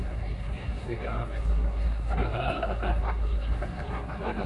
Art the square outside of galleries, Many students
Sony PCM D50+ Soundman OKM II